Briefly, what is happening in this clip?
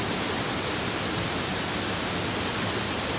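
Waterfall pouring into a pool.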